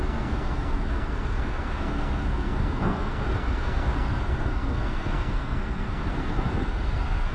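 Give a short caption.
Steady road and engine noise heard from inside a moving car's cabin: a constant low rumble with a hiss of tyres and wind over it.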